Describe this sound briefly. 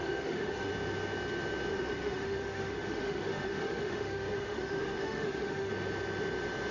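Tupolev Tu-154B-2's three Kuznetsov NK-8-2U turbofan engines running steadily at low power, heard inside the cabin while taxiing.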